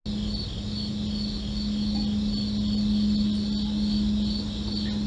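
After a moment of dead silence the sound cuts in abruptly: a steady chorus of crickets trilling in a pulsing high band, with a steady low hum beneath.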